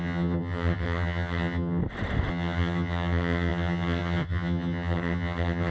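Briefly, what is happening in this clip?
Strong gusty wind buffeting the microphone over water rushing and breaking along the hull of a small sailboat heeling hard under sail.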